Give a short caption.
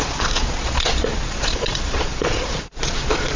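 Close-miked biting and chewing of a pizza slice, with irregular sharp crunches of the crust between softer chewing sounds.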